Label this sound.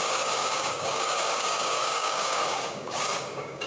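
power drill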